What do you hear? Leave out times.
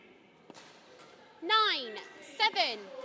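Badminton rally on an indoor court.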